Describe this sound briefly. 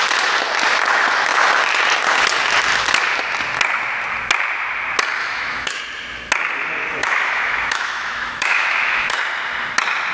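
Hand claps.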